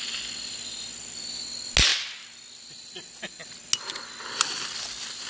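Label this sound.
firecracker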